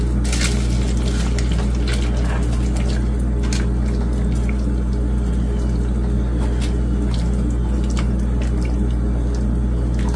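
A silicone spatula stirring a pot of brothy chicken stew with egg noodles: liquid sloshing and dripping, with scattered light clicks of the spatula against the pot. A steady low hum runs underneath.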